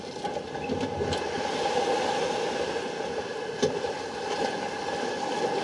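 Small engine of an outrigger fishing boat running steadily, with a short knock about three and a half seconds in.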